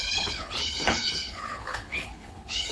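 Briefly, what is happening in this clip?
Cat meowing repeatedly.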